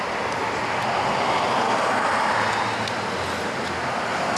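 Road traffic noise that swells about two seconds in and then eases, with a couple of faint light clicks later on.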